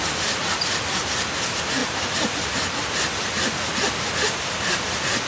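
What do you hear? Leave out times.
Folding hand pruning saw cutting through a log with quick, even back-and-forth strokes.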